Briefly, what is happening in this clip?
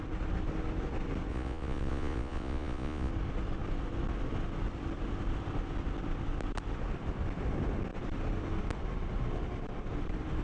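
Single-cylinder Royal Enfield Himalayan motorcycle engine running steadily at cruising speed, with road and wind rush.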